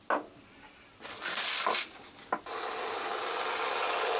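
Aerosol whipped-cream can spraying: a steady hiss of about two seconds, starting a little past halfway, after a few soft clicks and knocks.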